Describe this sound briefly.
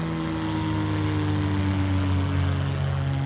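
Viking 130 auto-conversion engine and propeller of a Zenith CH-650 passing low overhead.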